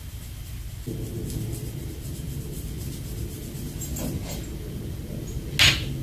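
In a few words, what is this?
makeup brush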